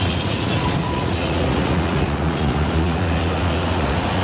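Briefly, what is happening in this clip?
Tatra tram running along street track, a steady low hum of motors and wheels with rail noise, amid city traffic.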